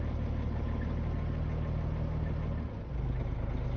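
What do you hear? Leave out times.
The 1989 Kenworth W900 dump truck's Detroit Series 60 12.7-litre diesel is running steadily at idle.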